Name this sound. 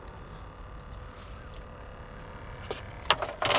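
fishing tackle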